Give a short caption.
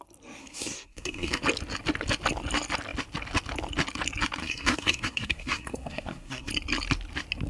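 Close-miked wet chewing of braised kimchi, pork belly and rice: dense sticky, squishy mouth clicks with occasional crunches.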